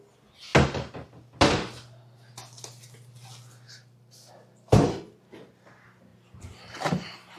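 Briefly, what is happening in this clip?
Household items and cabinet doors being handled at a kitchen counter: a series of sharp knocks and thunks.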